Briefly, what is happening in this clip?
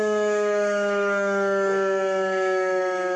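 Outdoor warning siren sounding a test.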